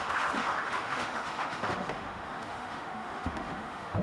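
Audience applauding, the clapping thinning out over the second half.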